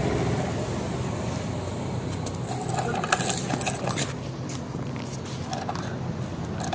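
Small motor of a toy tractor running steadily as it drives over a dirt floor, with a few clicks and rattles about two and a half to three and a half seconds in and once more near the end.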